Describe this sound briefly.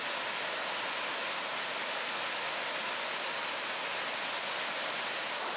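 Waterfall: a steady, unbroken rush of falling water, an even hiss with little deep rumble.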